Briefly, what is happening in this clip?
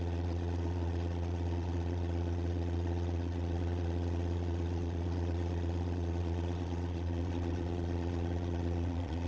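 Mega truck engine running steadily at low revs, heard close up from beneath the truck as it rolls slowly.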